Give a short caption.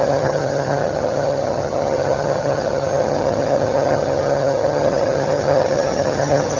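Road vehicle driving at speed: a steady drone of engine, tyre and wind noise.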